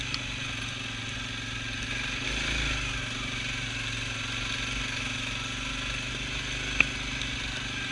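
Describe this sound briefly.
Single-cylinder ATV (quad) engine running at low speed on a rough rocky climb, swelling and easing with the throttle, with rattling over the rocks.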